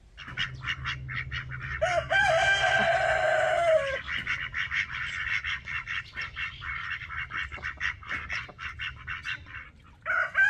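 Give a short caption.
A rooster crowing.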